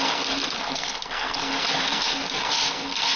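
Aquarium gravel pouring into a tank, a continuous rattling hiss of small stones that swells and eases about once or twice a second.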